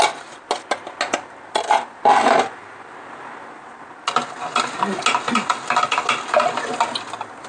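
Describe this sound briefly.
A metal teaspoon clinking and scraping against a glass jar, stirring sodium hydroxide (lye) into cold water to dissolve it. Irregular quick clinks, each with a short glassy ring.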